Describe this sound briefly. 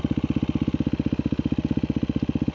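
KTM 350 EXC-F's single-cylinder four-stroke engine.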